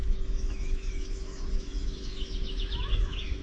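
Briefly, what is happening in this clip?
Several songbirds singing and chirping together in overlapping calls and trills, over a steady low rumble.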